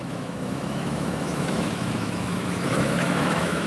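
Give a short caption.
Motor vehicle noise.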